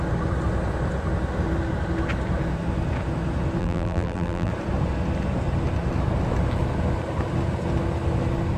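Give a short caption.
Inside the cab of a 2008 Western Star truck on the move: a steady diesel engine drone over road rumble.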